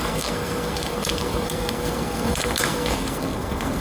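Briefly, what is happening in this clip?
Light metallic clicks and taps of timing chains and cam sprockets being handled and fitted on a Nissan GT-R engine.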